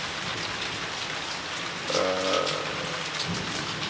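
Steady rain, an even hiss throughout, with a man's short wordless 'ehh' about two seconds in.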